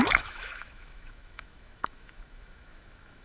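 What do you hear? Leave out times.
Sea water lapping and sloshing against a GoPro camera held at the surface.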